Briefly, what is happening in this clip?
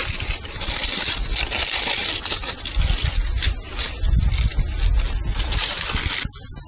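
Footsteps through dry autumn leaf litter.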